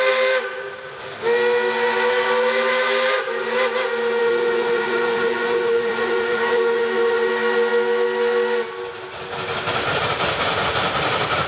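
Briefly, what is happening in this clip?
Shay geared steam locomotive running past, with its rolling and hissing noise.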